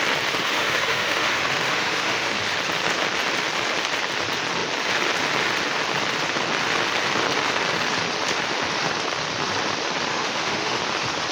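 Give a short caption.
Heavy rain pouring onto a flooded lane, a steady hiss of drops hitting standing water.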